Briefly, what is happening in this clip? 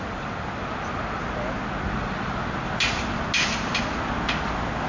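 Steady outdoor background hum of distant road traffic.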